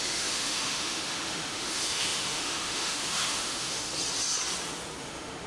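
White wine hitting a pan of hot sofrito, hissing and sizzling loudly as it goes in. The sizzle swells several times as the sauce is stirred with a wooden spoon, then dies down near the end.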